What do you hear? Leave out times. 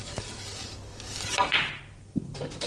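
A snooker shot played with stun screw.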